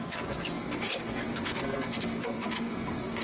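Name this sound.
hand tools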